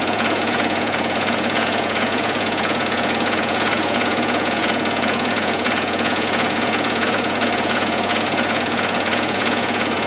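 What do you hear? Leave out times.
Cine film projector running: a steady, fast mechanical clatter and whir from the film transport, with no change through the whole stretch.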